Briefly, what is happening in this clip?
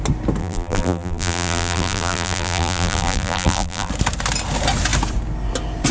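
Rubbish being rummaged through by hand in a large bin: plastic bags, paper and bottles rustling, knocking and clinking, over a steady low rumble.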